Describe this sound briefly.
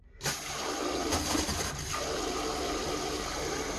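Handheld bidet sprayer wand shooting a jet of water into the water of a toilet bowl.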